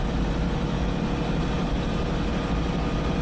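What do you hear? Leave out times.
Saloon of a VDL SB200 single-decker bus with a Wright Pulsar 2 body under way: steady engine drone and road rumble.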